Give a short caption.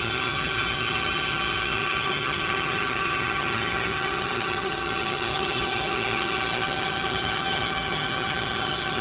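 Table-mounted router running at full speed with a loud, steady whine, its straight bit jointing the edge of a board fed along the fence.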